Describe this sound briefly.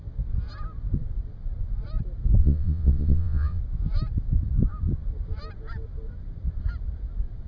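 Geese honking repeatedly as flocks come in overhead.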